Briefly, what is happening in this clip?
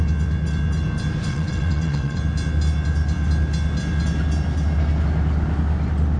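Diesel passenger locomotives running, a steady deep engine rumble throughout.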